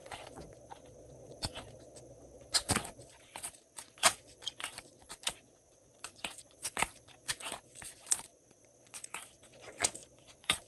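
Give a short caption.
Glossy slime being pressed, stretched and folded by hand, giving off many sharp, irregular clicks and pops, a few much louder than the rest.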